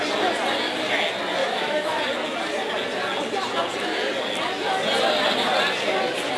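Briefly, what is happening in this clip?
Many people talking at once in a large room: a steady hum of crowd chatter in which no single voice stands out.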